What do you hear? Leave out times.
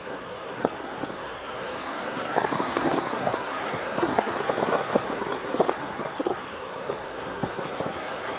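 Airflow in paragliding flight buffeting an action camera's microphone: a steady rushing hiss with frequent sharp crackles and knocks from gusts hitting the mic.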